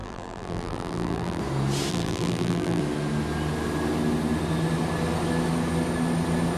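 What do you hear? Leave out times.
Diesel multiple unit trains: a Class 170 Turbostar drifting into the platform with its diesel engines running steadily.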